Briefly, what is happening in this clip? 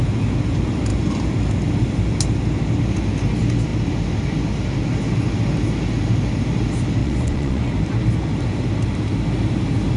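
Steady low rumble of an airliner's jet engines and rushing air, heard from inside the passenger cabin as the plane descends on approach to land.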